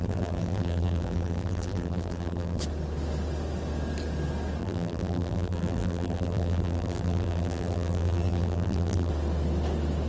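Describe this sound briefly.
Shatabdi Express LHB passenger coaches rolling past, a steady low rumble that grows a little louder.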